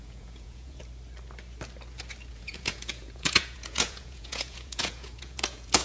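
An American Akita puppy licking peanut butter out of a jar: quick wet tongue clicks and smacks that start sparse about one and a half seconds in, grow thicker, and run together into a dense loud burst near the end.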